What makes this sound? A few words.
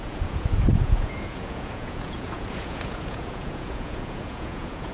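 outdoor ambience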